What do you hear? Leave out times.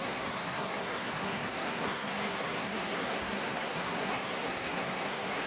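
Mountain stream rushing white over a narrow bedrock chute, a steady, unbroken rush of water.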